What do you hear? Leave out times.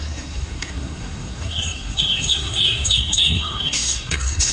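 Small birds chirping and singing.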